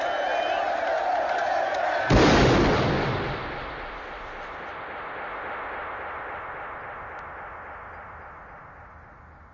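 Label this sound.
gunshot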